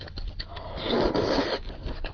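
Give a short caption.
Close-miked eating sounds: wet chewing clicks.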